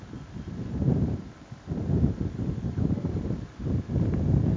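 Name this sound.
wind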